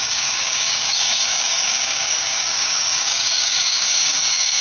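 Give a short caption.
Angle grinder cutting out old mortar from the joints of red brickwork to prepare it for repointing.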